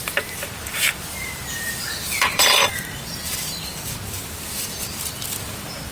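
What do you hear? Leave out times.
Scattered clinks and knocks of a metal spoon and kitchen utensils against bowls.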